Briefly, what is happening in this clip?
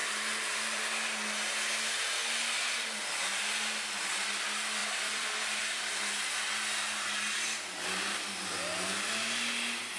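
1949 Ford F1 race truck's twin-turbo diesel engine held at high revs through a burnout and donuts. Its note stays near steady.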